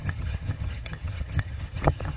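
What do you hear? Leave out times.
Constant scraping and crackling of a GoPro strapped to a walking dog's back, the camera mount rubbing and knocking against fur and harness with her steps, over a low rumble.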